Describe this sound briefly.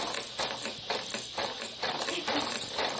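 Baby activity jumper clicking and rattling in a quick, even rhythm as a baby bounces in it continuously: the frame, springs and plastic toys knock with each bounce.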